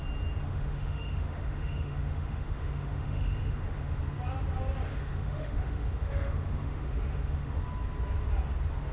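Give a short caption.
Petrol-station fuel dispenser running as it pumps gasoline into a car's tank, a steady low hum.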